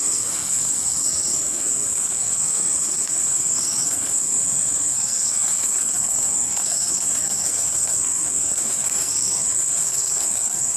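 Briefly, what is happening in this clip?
Steady high-pitched drone of insects.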